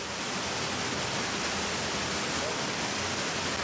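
Waterfall rushing steadily, a dense hiss of falling water that grows slightly louder over the first second.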